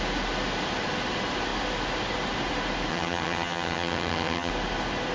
Leipzig Hbf - train engine closeup
waiting for my train. idle IC engine, then the train slowly moves away.
(tech note: olympus LS5)